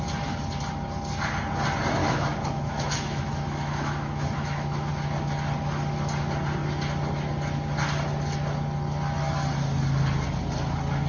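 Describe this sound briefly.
Engine-driven wood chipper running steadily at full speed, with short crackling surges now and then as branches are fed in and chipped.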